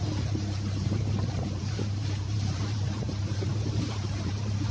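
Outboard motor of an inflatable rescue boat running steadily at speed, a constant low drone, with water rushing past the hull and wind on the microphone.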